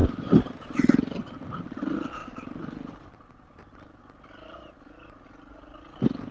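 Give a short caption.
350 cc four-stroke single-cylinder enduro bike engine pulling in short, uneven throttle bursts on rough trail, with a few sharp knocks.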